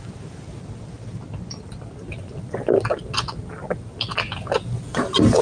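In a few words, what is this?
mouth noise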